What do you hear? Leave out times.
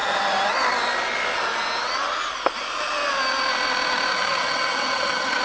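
Milwaukee M18 FUEL 2727 brushless cordless chainsaw cutting through a wet oak log, a steady high electric whine with the chain rasping through the wood. The pitch sags several times as the bar is forced hard into the cut.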